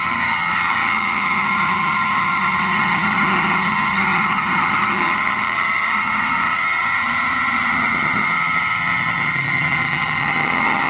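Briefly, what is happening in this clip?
Kawasaki Z750's inline-four engine running hard at track speed, heard close up beside the engine cases.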